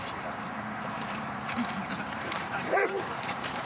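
Giant Schnauzer giving a single short bark about three seconds in.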